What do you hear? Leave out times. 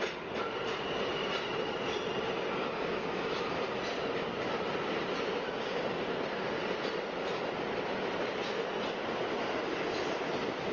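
New York City Subway train running through an underground station: a steady rumble of wheels on the rails with rapid clicks over the rail joints.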